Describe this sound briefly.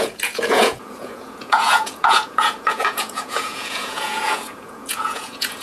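A spoon scraping and clinking repeatedly against a black stew pot, scooping up the last of the doenjang stew, with chewing in between.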